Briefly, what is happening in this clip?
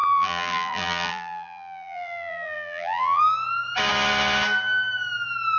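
Fire truck siren wailing: a slow fall in pitch, a quick rise.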